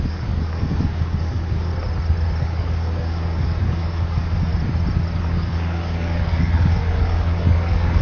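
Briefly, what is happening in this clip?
Wind gusting on the microphone.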